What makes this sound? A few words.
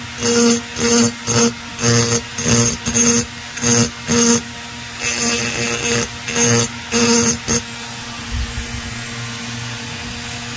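rotary tool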